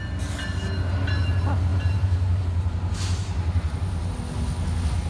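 Norfolk Southern diesel locomotives, the Wabash heritage unit among them, passing close by at the head of a coal train: a steady deep engine drone with rail and wheel noise over it.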